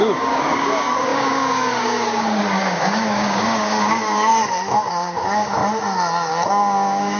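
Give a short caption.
Renault Clio R3 rally cars' two-litre four-cylinder engines driven hard on a stage, the revs climbing and dropping again and again through gear changes.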